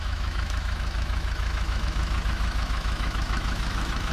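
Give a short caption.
Ursus C-360 tractor's four-cylinder diesel engine, a freshly overhauled replacement, idling steadily with its low knocking beat.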